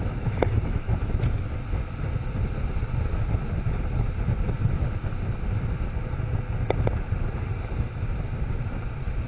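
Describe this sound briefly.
Kawasaki motorcycle riding a gravel road at steady speed: heavy wind noise on the microphone over the engine and the tyres on loose gravel, with a few sharp ticks.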